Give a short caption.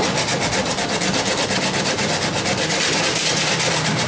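Sandpaper rubbed by hand in quick back-and-forth strokes over a wooden block, smoothing a screw hole filled with cotton and hardened super glue flush with the wood.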